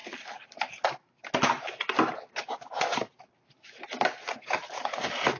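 Cardboard box being handled: a rapid series of scraping, crackling and knocking noises as hands flex and dig at the inside of the box, with a couple of short pauses.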